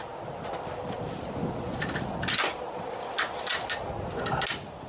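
A single 300 Blackout rifle shot: a sharp crack at the very start. It is followed by a few scattered clicks and knocks of handling.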